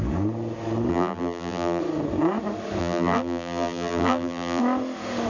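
Nissan R35 GT-R's twin-turbo 3.8-litre V6 revved through its exhaust about five times in quick succession, each rev a rising sweep in pitch that drops away, before settling back to idle near the end.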